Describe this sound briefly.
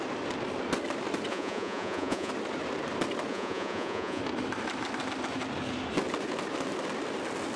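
Fireworks going off in a dense, continuous barrage: an unbroken rattle of bursts and crackle.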